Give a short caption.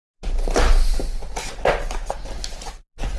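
Packaging being handled: a small cardboard box opened and a foil bag holding a baseball crinkling and rustling as it is pulled out, in irregular bursts with short pauses.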